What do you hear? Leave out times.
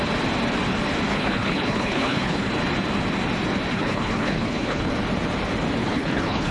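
Snack pellet extrusion line running: steady industrial machine noise from the extruder's motors and drives.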